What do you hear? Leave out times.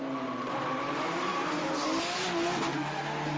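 Drift cars' engines revving up and down under hard throttle while their tyres squeal and hiss sliding sideways through the corners.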